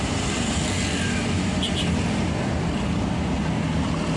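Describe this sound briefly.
Steady engine and road noise of a moving road vehicle in traffic.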